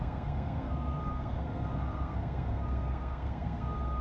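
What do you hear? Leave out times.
Diesel engines of large Versatile farm tractors running as the machines are moved.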